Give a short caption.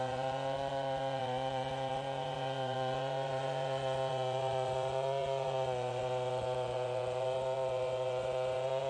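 Stihl 070 two-stroke chainsaw. It revs briefly, drops back to a low idle.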